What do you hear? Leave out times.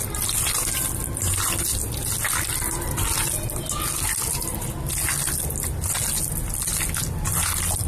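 Hands squeezing and tossing raw chicken strips in a wet lemon-juice and spice marinade in a stainless steel bowl: irregular wet squelches and squishes.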